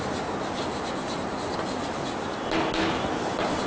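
Chalk writing on a blackboard: faint scratching, with a few light taps of the chalk on the board near the end.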